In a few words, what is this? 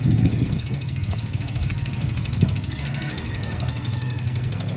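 bicycle freewheel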